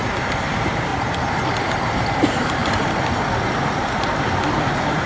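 Steady hubbub of a busy exhibition hall, with a few faint clicks and one short knock about halfway through.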